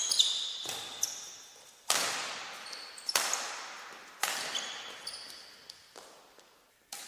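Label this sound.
badminton rally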